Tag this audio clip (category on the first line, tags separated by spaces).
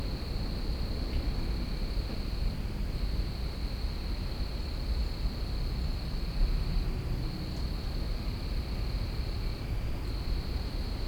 Soundscapes > Nature
Crickets Field-recording Nature Night Peaceful Spring Wind